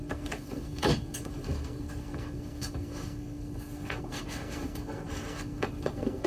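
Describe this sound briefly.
Small black connector pegs being pressed by hand into the holes along the edge of an IKEA EKET flat-pack cabinet panel.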